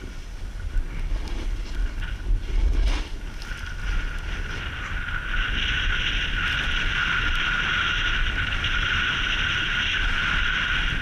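Snow hissing and scraping under a rider sliding downhill through the trees, with wind rumbling on the action camera's microphone. The hiss grows louder from about three and a half seconds in and stays steady after that.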